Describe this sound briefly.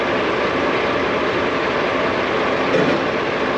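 Semi truck's diesel engine idling, a steady, unbroken running noise close by.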